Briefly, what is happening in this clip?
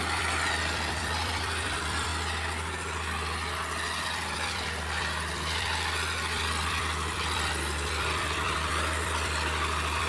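Heavy earthmoving machinery's diesel engine running steadily.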